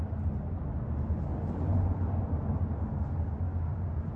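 A car driving toward the camera through a concrete tunnel over a gravel floor: a steady low engine drone with tyre noise, getting louder about two seconds in.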